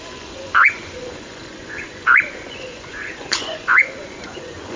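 Eurasian nightjar giving short 'co-ic' contact calls, three of them, each a quick upward sweep, with a single sharp wing clap between the second and third.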